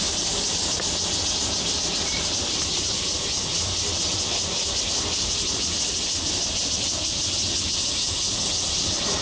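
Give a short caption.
Dense insect chorus: a steady, high, fast-pulsing buzz that holds without a break.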